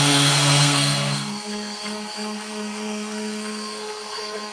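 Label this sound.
orbital sander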